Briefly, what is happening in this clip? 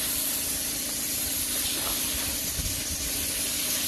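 Paint spray gun on an air hose hissing as it sprays paint.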